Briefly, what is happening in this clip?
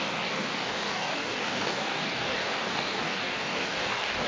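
Creek water rushing over a partly frozen waterfall: a steady, even wash of falling water.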